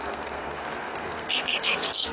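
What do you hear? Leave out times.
Hornemann's Arctic Redpolls calling.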